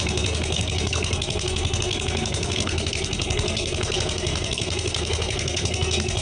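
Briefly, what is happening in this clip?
Massey Ferguson tractor's diesel engine running steadily as it hauls a heavily loaded trolley, an even firing beat that holds the same pace and level throughout.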